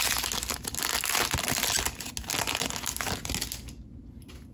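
Foil wrapper of a Yu-Gi-Oh booster pack being torn open and crinkled by hand: a dense crackling that stops about four seconds in. A few faint ticks follow as the cards are handled.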